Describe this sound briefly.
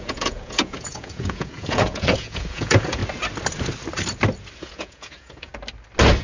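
Keys jangling among scattered clicks and knocks.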